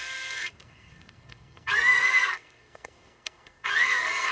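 Small electric motors of a radio-controlled tracked skid-steer loader whining as it drives. A steady whine stops under a second in, then two short bursts of higher, wavering whine follow about two seconds apart as the loader turns and moves its bucket.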